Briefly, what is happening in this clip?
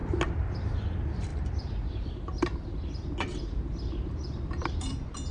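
Outdoor ambience with birds chirping and scattered short clicks and knocks.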